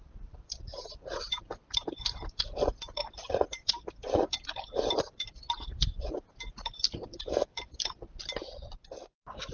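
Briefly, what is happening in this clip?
Close-miked eating sounds: noodles slurped and chewed, with many small clicks of chopsticks against a ceramic bowl.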